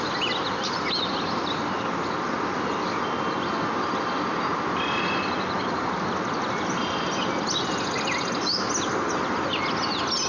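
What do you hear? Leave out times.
Small birds chirping and calling on and off, many short notes, over a steady low rushing background noise.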